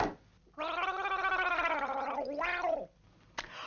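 A man gargling mouthwash: a loud voiced gargle lasting about two seconds, its tone wobbling throughout, followed by a short breath out near the end.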